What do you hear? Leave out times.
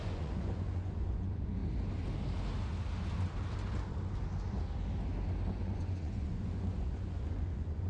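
Steel roller coaster train running at speed through its inversions: heavy wind buffeting the microphone over a steady low rumble of the wheels on the steel track. This is a Vekoma Boomerang coaster.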